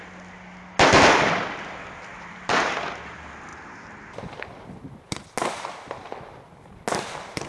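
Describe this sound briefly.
Consumer firework cakes firing in the open.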